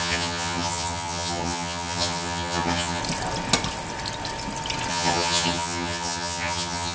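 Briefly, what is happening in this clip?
Cold tap water running steadily onto ramen noodles in a stainless steel colander in the sink, with a few light knocks as the noodles are stirred.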